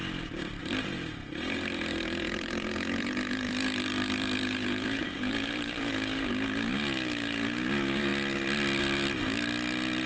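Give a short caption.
ATV engine being ridden hard, revving up and falling back again and again as the throttle is worked.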